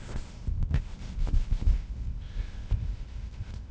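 Small leather-and-vinyl scrub brush scrubbing a leather car seat wetted with spray-on leather cleaner, in repeated back-and-forth strokes.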